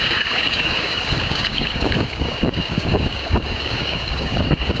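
Water rushing and splashing along the hull of a Beneteau Platu sailboat heeled and under way, with wind buffeting the microphone and a steady high whine.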